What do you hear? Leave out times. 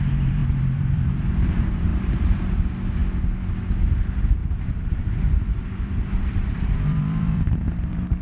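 1992 Yamaha Vmax 1200's V4 engine through Delkevic slip-on exhausts, running under way on the road.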